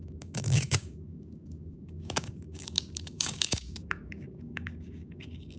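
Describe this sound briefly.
Plastic wrapping on an L.O.L. Surprise blind ball being torn and crinkled, in several short tearing rasps and sharp snaps.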